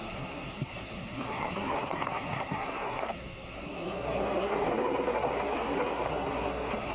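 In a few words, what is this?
car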